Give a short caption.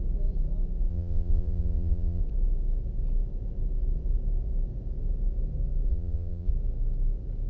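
Land Rover Discovery 3 driving on beach sand, heard from inside the cabin: a steady, loud, low rumble of engine and tyres, with a few brief sharp noises over it.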